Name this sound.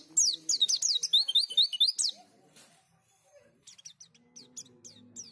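white-eye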